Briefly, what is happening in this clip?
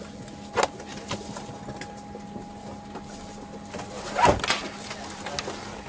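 Boeing 787 cabin while taxiing: a steady hum with two held tones, one low and one higher, under scattered clicks and knocks from the cabin.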